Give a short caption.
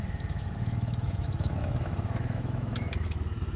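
Small USB-rechargeable electric water-dispenser pump humming as water runs from its spout over hands into a plastic basin, with splashing and drips.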